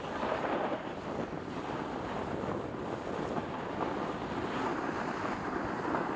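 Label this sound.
wind noise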